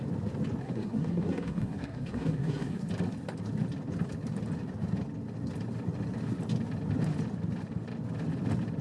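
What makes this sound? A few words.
vehicle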